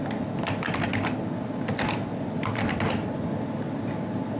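Computer keyboard typing a word: about a dozen sharp keystrokes in three quick bursts, the first about two-thirds of a second in and the last about three seconds in.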